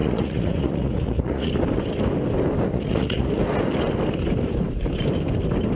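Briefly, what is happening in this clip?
Downhill mountain bike descending a dirt trail at speed: a steady low rush of wind on the microphone mixed with tyre rumble, with scattered rattles of the bike over bumps.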